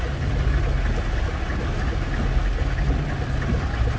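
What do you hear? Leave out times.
Heavy rain falling on a car and the car moving slowly through floodwater, heard inside the cabin as a steady noise with a deep low hum from the engine and tyres.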